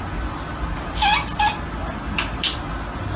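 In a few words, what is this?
cat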